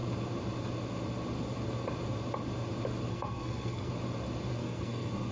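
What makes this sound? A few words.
cutting board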